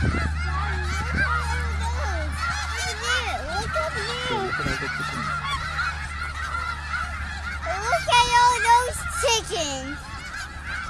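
A large flock of snow geese calling continuously, many overlapping honks over a steady low hum.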